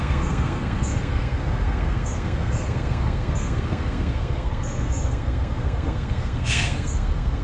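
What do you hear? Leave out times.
Coach bus engine running with a steady low rumble as the bus creeps forward through a turn.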